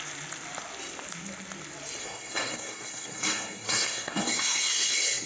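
Onion, garlic and bay leaves sizzling in hot oil in a steel kadai while a steel ladle stirs them. The ladle knocks and scrapes against the pan through the middle, with a louder burst of scraping about four and a half seconds in.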